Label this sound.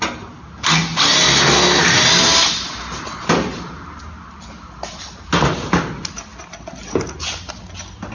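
cordless drill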